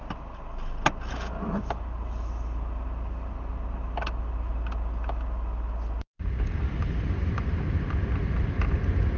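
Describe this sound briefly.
Inside a car.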